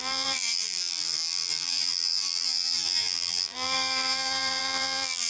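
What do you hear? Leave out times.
Dremel rotary tool with a cut-off wheel cutting a slot into a stuck Phillips screw on a carburetor top, so it can be turned out with a flathead. The motor whines steadily when spinning free and turns to a harsh grinding hiss while the wheel bites the metal, in two long cutting stretches broken by brief dips.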